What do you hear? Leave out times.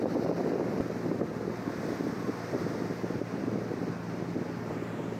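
A riverboat's engine drones steadily under the rush of wind on the microphone and water along the hull as the boat cruises.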